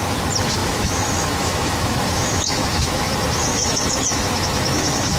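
Short high-pitched chirps repeating about once a second, with a quick ticking trill about three and a half seconds in, over a faint steady hiss.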